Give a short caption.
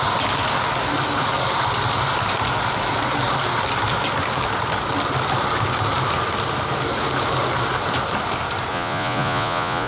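Model train coaches rolling past on the track: a steady running noise with many quick irregular clicks from the wheels over the rail joints, over a low motor hum.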